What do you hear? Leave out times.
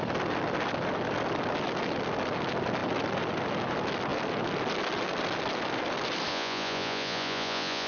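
Harley-Davidson Softail Crossbones V-twin running steadily at cruising speed, heard under heavy wind rush on the microphone from riding.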